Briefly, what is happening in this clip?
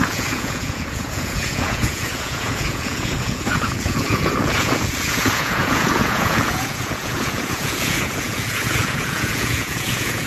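Small boat under way on open harbour water.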